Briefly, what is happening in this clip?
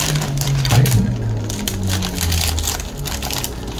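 Small clicks, taps and rattles of a camera cage and its top handle being handled and taken apart.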